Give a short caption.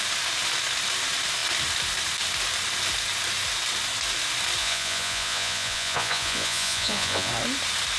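Chopped mushrooms, leeks and garlic sizzling steadily in olive oil in a frying pan, with a few light clicks.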